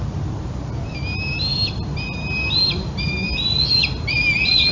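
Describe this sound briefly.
Red kite chicks calling for food.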